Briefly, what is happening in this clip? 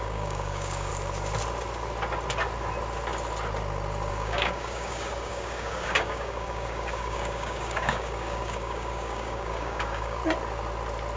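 JCB 3DX backhoe loader's diesel engine running steadily with a steady whine while the backhoe arm digs and swings, its note changing now and then, with a few sharp knocks along the way.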